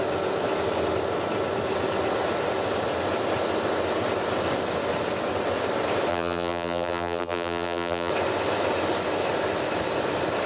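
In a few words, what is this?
locomotive engine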